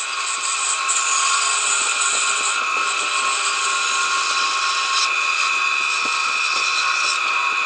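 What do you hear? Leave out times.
Bandsaw running, its blade cutting a curved path through a bark-covered dogwood trunk section fed freehand: a steady motor hum with a high cutting hiss on top.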